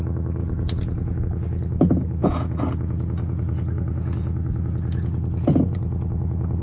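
An engine idling steadily with an even low drone, with a few short knocks and thumps against the boat about two seconds in and again near six seconds.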